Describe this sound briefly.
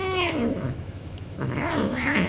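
Kittens play-fighting and crying out: a string of short meows.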